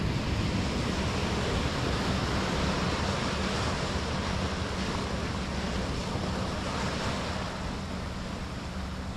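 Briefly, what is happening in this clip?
Pacific Ocean surf breaking and washing up a sandy beach in a continuous roar.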